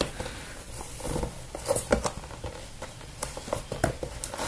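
Hands working the foam insole out of a Ventela canvas sneaker: faint, scattered rustling and scuffing with small clicks.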